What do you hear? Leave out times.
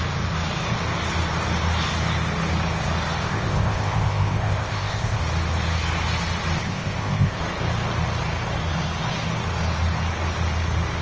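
Air ambulance helicopter running steadily on the ground: a low drone with a faint high turbine whine on top.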